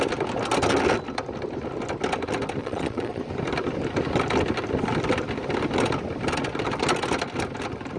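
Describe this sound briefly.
Ongoing rattle and rush of a bicycle being ridden, with many small knocks and clicks over a steady rushing noise.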